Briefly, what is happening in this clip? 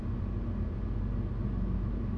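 VIRM double-deck electric train running, heard from inside the driver's cab as a steady low rumble.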